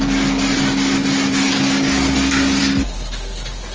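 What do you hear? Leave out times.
Abrasive rubbing and rasping, as in hand-finishing work on metal. It comes in separate stretches.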